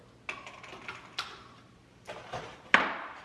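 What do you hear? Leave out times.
Kitchen handling sounds as eggs are taken from a carton and set into a plastic electric egg cooker: scattered light clicks and knocks.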